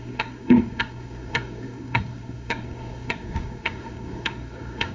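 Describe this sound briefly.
D&A regulator wall clock's pendulum movement ticking steadily, an even tick-tock.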